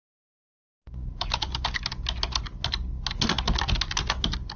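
Rapid, irregular clicking like typing on a keyboard, starting about a second in over a low hum.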